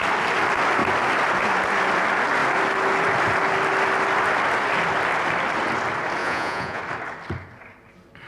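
Audience applauding, dying away about seven seconds in; a couple of faint knocks follow near the end.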